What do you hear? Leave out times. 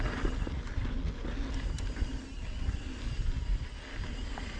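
Continuous riding noise from a bike on a trail: wind buffeting the microphone and tyres rumbling over rough ground, with frequent short knocks from bumps and a faint steady whine that comes and goes.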